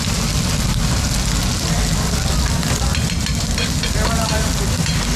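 Pork sisig sizzling steadily on hot iron sizzling plates over gas burners, with a continuous low rumble underneath. A few sharp clicks come about three seconds in.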